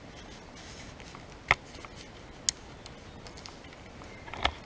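Footsteps on a floor strewn with plaster rubble: quiet room tone broken by three sharp clicks and crunches about a second or two apart, the last one longer and heavier.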